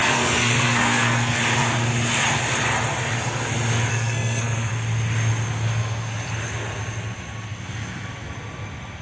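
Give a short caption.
ATR 72 twin-turboprop airliner at take-off power.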